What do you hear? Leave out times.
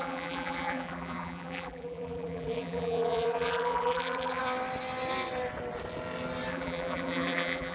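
Race car engines running hard at speed.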